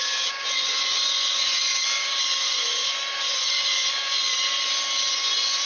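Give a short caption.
Combination jointer-planer running with a steady motor and cutterhead whine. Its knives plane boards in two long passes of loud, hissy cutting noise.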